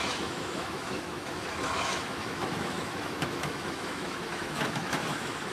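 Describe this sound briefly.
Narrow-gauge diesel shunting tractor and steam locomotive moving slowly together in the depot yard: a steady engine rumble.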